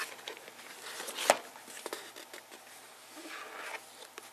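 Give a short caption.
Long fingernails scratching and tapping on a cardboard box as it is handled and turned, with rubbing and rustling between.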